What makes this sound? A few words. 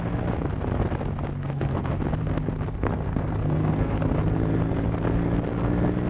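motorcycle engine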